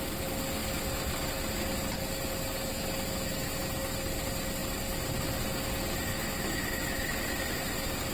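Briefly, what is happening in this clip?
Metal lathe running steadily, its chuck spinning a pool cue shaft, with an even mechanical hum and a constant tone.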